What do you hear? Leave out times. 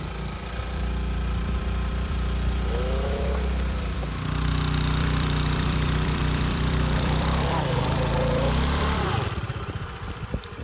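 Hero Maestro scooter's single-cylinder engine running and revving in bursts while the scooter is stuck in deep mud, trying to drive out.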